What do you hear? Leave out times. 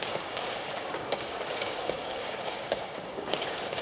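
Wooden chess pieces set down on the board and chess clock buttons pressed in fast blitz play.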